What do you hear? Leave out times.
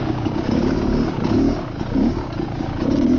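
Dirt bike engine running while riding a rough trail.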